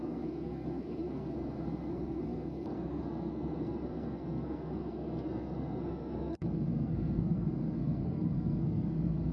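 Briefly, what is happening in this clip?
Steady low rumble of a Ryanair Boeing 737's jet engines and rushing air, heard inside the cabin from a window seat in flight.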